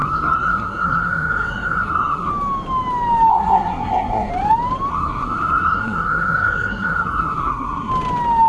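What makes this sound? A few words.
siren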